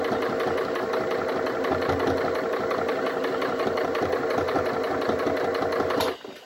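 Small electric sewing machine running steadily, its motor whining and the needle stitching fast through thick layered cloth, then stopping suddenly near the end.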